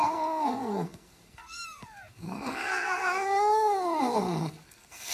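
Cat yowling: a long drawn-out call that falls away about half a second in, a brief higher mew, then a second long yowl rising and then falling in pitch. A short breathy burst near the end.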